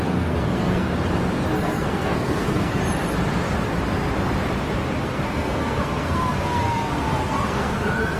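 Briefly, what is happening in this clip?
Steady heavy road traffic with an emergency vehicle's siren wailing over it.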